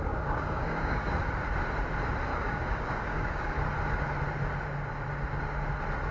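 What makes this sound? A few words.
wind noise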